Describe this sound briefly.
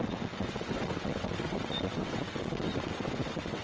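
Heavy rain falling steadily on dense grass and leaves, an even, unbroken patter.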